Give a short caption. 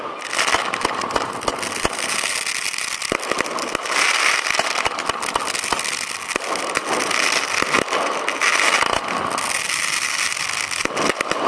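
Firework display heard from close to the launch racks: dense, continuous crackling and bangs of fireworks firing and bursting.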